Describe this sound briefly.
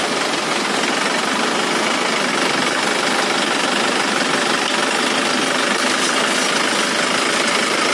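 Jeep engine running as it drives through a shallow, rocky river.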